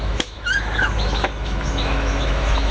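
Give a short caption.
Birds chirping over a steady low outdoor rumble, with a few sharp clicks.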